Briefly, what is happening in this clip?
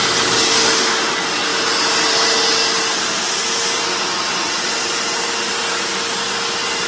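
Dirt Devil Featherlite upright vacuum's 12-amp bypass motor running in tool mode with air drawn through the hose: a steady whine over rushing air.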